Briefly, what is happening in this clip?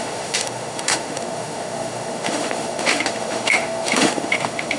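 Small hard plastic Littlest Pet Shop figures clicking and clattering as they are handled and taken out of a bag, in scattered irregular bursts over a steady low hum.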